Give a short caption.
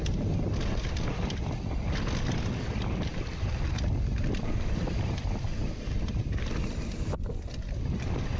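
Wind buffeting a camera microphone during a fast mountain-bike descent: a constant loud, low rumble with rapid clicks and rattles from the enduro bike running over the trail.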